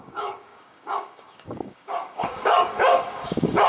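A dog barking repeatedly: several softer barks, then three loud barks in the second half.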